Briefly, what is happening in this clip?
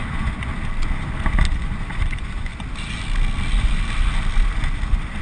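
Mountain bike riding down a bumpy dirt trail: steady tyre and wind noise, with several sharp knocks and rattles of the bike over bumps.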